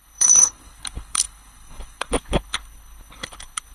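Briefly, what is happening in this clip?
Small metal tools and watch parts clicking and tapping on a watchmaker's bench, in irregular single clicks.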